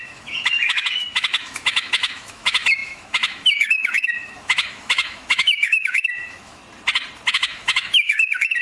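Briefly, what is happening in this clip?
White-eared bulbul singing.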